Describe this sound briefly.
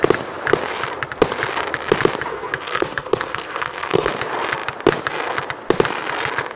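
Aerial fireworks display.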